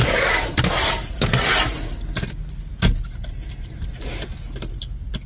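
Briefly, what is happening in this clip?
Small diamond-painting hummingbird pendants being gathered and stacked by hand on a desk, clicking and clattering against each other and the tabletop.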